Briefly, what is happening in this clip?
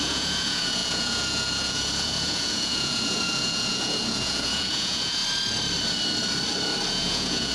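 Electric drill with a paddle mixer attachment running continuously, stirring crushed grapes with sugar in a plastic bucket: a steady motor whine that wavers slightly in pitch under the load.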